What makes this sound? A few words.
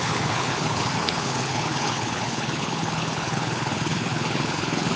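engine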